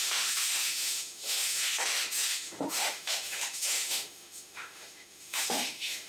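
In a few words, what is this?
plastic wrapping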